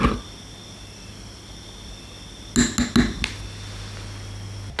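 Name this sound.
whisk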